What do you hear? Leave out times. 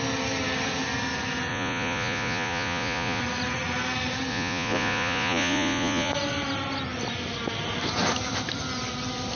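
P18 Pro quadcopter drone's brushless motors and propellers humming steadily while it hovers low.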